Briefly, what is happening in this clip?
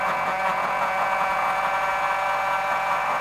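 Electric mixer grinder motor running with a steady high whine as it grinds a wet chutney paste in its steel jar.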